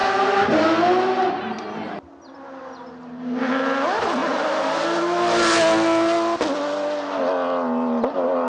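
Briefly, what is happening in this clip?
Porsche 911 GT rally car's flat-six engine revving hard at full throttle, its pitch climbing steeply through each gear and dropping back on shifts and braking.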